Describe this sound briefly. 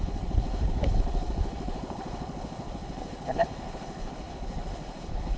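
Wind rumbling on the microphone over open water, rising and falling.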